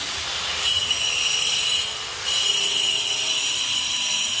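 A power tool cutting with a steady high whine. It starts about a second in, stops briefly around two seconds, then runs again.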